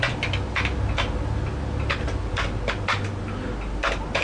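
Keys being typed on a Commodore 128 keyboard, about a dozen separate clacks at an uneven pace as a LOAD command is entered.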